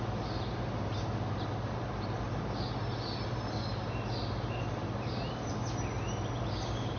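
Birds chirping and calling at intervals over a steady low hum.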